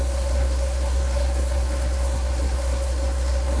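Steady low electrical hum with a few fainter steady tones above it: the background hum of the recording setup, with no other event standing out.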